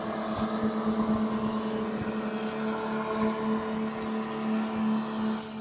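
River tugboat's diesel engine running with a steady drone as it tows barges past.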